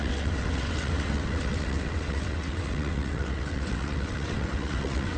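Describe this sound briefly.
Freight train led by several diesel-electric locomotives approaching and passing close by: a loud, steady diesel engine rumble mixed with wheel and rail noise.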